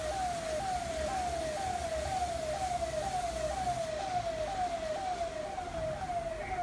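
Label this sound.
siren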